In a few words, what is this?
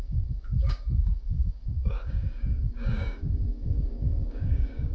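heartbeat pulse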